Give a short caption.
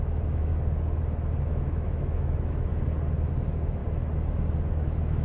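Small aircraft in flight, heard from inside the cabin: a steady, loud engine drone with a low hum under a rush of wind noise.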